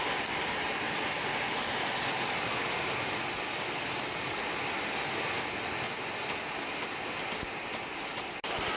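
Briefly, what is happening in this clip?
A hair dryer blowing air into a charcoal forge: a steady rushing of blown air through the burning charcoal.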